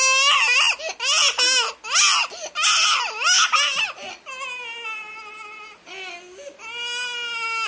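A young boy crying: short, wavering sobbing wails for about the first four seconds, then two long, drawn-out wails.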